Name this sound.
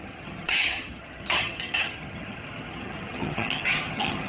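welder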